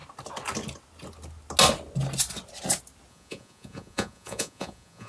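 Laminated dividers and plastic zip envelopes being flipped over the metal rings of a ring-binder budget planner: irregular clicks, taps and rustles, with one sharp click a little over one and a half seconds in.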